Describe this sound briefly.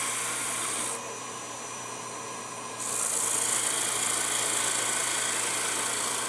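Wooden blank sanded against the spinning drum of a mini lathe.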